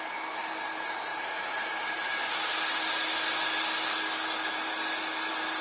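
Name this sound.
hair dryer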